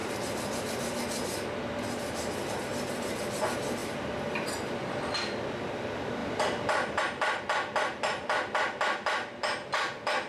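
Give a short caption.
Slag being chipped off fresh stick-weld beads on steel plate with a chipping hammer.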